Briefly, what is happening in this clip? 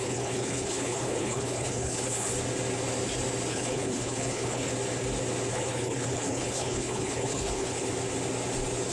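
A steady mechanical hum at an even level.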